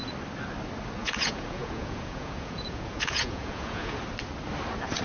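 Camera shutters clicking: a quick double click about one and a half seconds in, another about three seconds in, then single clicks near the end. A short high beep comes before each of the first two double clicks.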